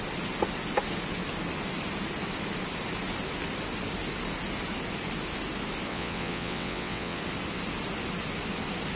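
Steady high-pitched drone of insects in chorus, with two short clicks a second or so in.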